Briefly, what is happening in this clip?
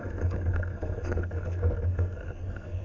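Heavy wind rumble on the microphone of a camera mounted on a mountain bike riding fast over a dirt trail. Frequent small rattles and knocks come from the bike jolting over the rough ground.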